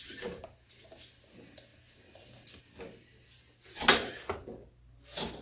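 Scattered light clicks of LEGO robot parts being handled, with two louder sharp plastic clacks about four seconds and five and a half seconds in.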